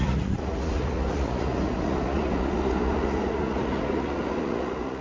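New York City subway train running along the tracks: loud, steady rail noise.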